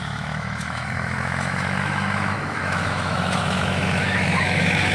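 Old farm tractor's engine running steadily as the tractor drives closer, growing louder.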